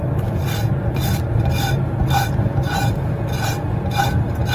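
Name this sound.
scraping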